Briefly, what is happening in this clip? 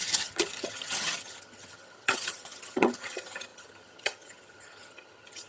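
Thin clear plastic bag crinkling and rustling as a laptop is pulled out of it.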